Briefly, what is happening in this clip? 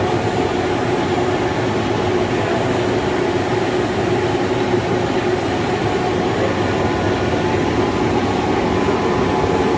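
KS-FE55S twin-head HDPE blown film extrusion line running in production: a steady, loud machine drone of drive motors and blowers, with several steady whining tones over it and no change in pitch or level.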